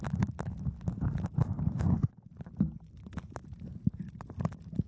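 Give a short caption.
Underwater sound of the sea picked up by a submerged camera.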